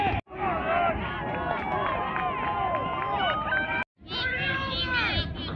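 Many spectators' voices shouting and cheering at once, urging on runners. The sound cuts out abruptly twice, about half a second in and about four seconds in.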